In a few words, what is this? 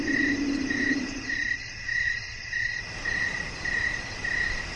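cricket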